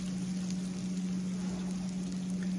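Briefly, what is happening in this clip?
Whole spices frying in hot oil in a large stainless steel pot, a steady sizzle, over a steady low hum.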